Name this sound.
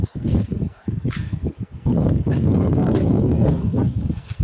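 microphone noise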